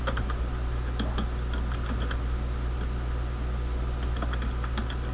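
Computer keyboard keys being typed in a few short clusters of clicks over a steady low hum.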